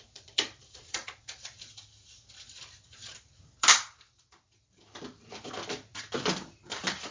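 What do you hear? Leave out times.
Small objects being handled and sorted in an open desk drawer.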